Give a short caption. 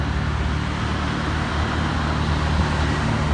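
Street traffic with a car driving past close by.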